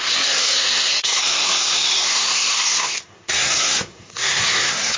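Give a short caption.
Cordless drill boring holes into a PVC pipe cap.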